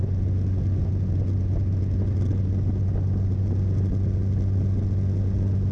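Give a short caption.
Motorcycle engine running steadily at cruising speed, with a constant rush of wind noise.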